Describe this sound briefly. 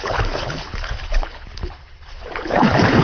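Large common carp spawning in shallow water among reeds, thrashing and splashing noisily.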